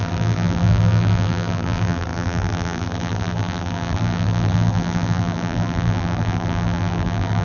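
Car running and rolling slowly, heard from inside the car as a steady low rumble that swells briefly about half a second in and again around four and a half seconds in.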